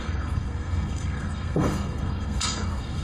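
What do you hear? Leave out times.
Close-miked eating noises.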